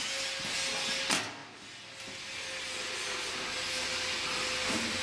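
Steady hiss of compressed air feeding a Timesaver wide belt sander's air-powered belt tensioning, with a single sharp clack about one and a half seconds in, after which the hiss briefly drops.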